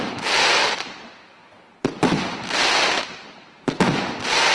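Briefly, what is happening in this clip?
Consumer fireworks battery (cake) firing.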